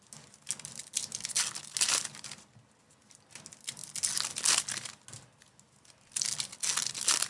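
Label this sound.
card pack wrapper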